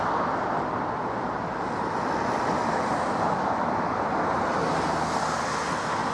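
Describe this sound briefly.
Steady, loud roar of a distant widebody jet airliner's engines on the runway, with no single event standing out.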